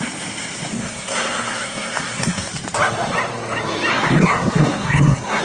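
Sled dogs yipping and barking in short calls, mostly from about two and a half seconds in.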